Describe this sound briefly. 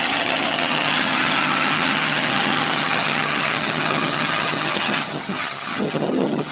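Ford 8210 tractor's six-cylinder diesel engine running under load while it pulls a reversible plough.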